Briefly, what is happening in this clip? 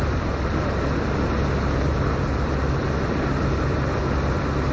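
Triumph Sprint GT's three-cylinder engine running at a steady cruise, with wind and road noise from the moving motorcycle.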